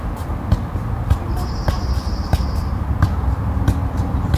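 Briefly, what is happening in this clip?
Soccer ball being juggled.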